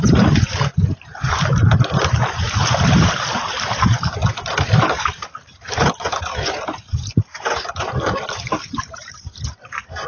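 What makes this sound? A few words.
water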